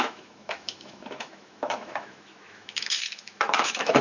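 A screwdriver clicking and scraping as it pries at the plastic top cover of a BMW M54 engine, with scattered small sharp plastic and metal taps. The taps come closer together and louder near the end.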